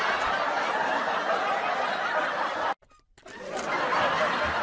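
Laughter: a dense, steady wash of snickers and chuckles, which drops out for about half a second a little over two and a half seconds in and then fades back up.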